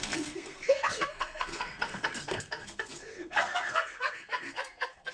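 A person laughing, over many quick clicks and scrapes.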